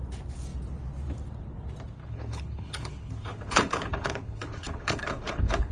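Low steady rumble. About three and a half seconds in, a sharp knock, then clicking and clattering of a hard plastic radiator support cover being handled above a 1999 Chevy Silverado's grille.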